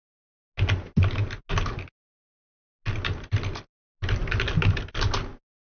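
Computer keyboard being typed on in three short runs of keystrokes, with dead silence between the runs.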